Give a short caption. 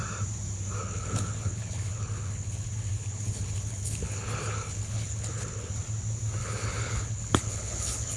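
Soft scraping of fingers in dry dirt, in patches.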